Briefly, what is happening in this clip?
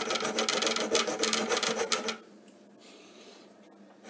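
Tactix miniature hacksaw cutting an aluminium threshold in rapid back-and-forth strokes.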